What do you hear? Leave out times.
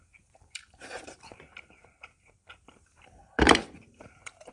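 Close-miked eating sounds: steady chewing and crunching with wet mouth clicks and a couple of longer, louder mouth noises.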